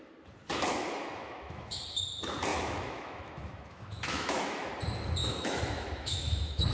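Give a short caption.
Squash rally.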